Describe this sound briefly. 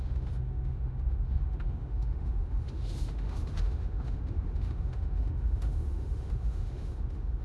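Jeep Gladiator driving: a steady low rumble of engine and tyres.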